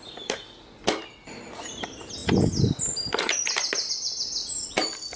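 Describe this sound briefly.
Cheap plastic toy airsoft sniper rifle being cocked with its bolt and fired again and again: a string of sharp plastic clacks and snaps, with a few heavier, deeper clacks of the bolt. Birds chirp in the background.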